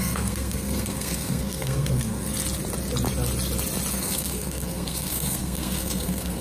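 Pork rib pieces sizzling in oil on an electric grill pan. A few sharp clicks come from metal tongs and kitchen scissors against the pan as the meat is cut.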